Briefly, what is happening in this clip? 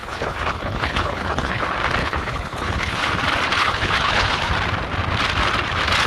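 Rough storm sea breaking against a sea wall.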